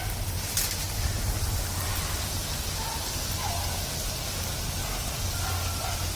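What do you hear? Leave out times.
Fritters deep-frying in a wok of bubbling oil: a faint, steady sizzle.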